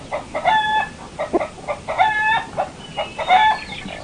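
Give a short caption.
Hens and chicks calling.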